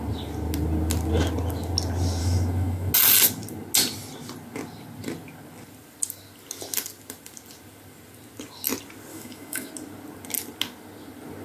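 Close-miked eating of a chocolate-coated Magnum ice cream bar: two loud crackles of biting into the chocolate shell come a little under three and a half seconds in, then softer chewing with scattered wet mouth clicks and smacks.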